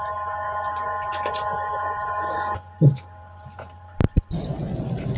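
A steady tone holding several pitches at once for about three and a half seconds, cutting off suddenly. A sharp click follows, then about a second and a half of hiss with a faint high whine.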